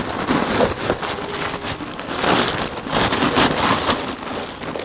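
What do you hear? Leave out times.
Plastic packaging crinkling and rustling as it is handled and pulled off a watering can, with a few sharper crackles along the way.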